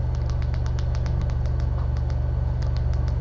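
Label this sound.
keyboard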